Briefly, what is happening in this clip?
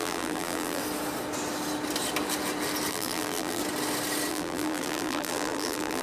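Large metal lathe taking a cut on a big steel workpiece: a steady machine hum under the hiss of the cutting tool, with scattered sharp ticks and crackles from the breaking chips.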